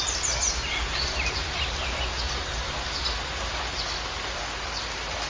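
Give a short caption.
Steady rushing outdoor nature ambience with a low rumble and faint bird chirps.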